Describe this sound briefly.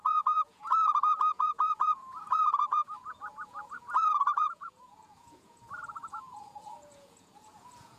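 Zebra dove (perkutut) singing its rolling, rapidly pulsed coo, phrase after phrase.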